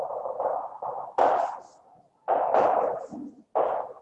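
Whiteboard marker writing on a whiteboard: about four separate scratchy strokes of under a second to about a second each, with short gaps between them.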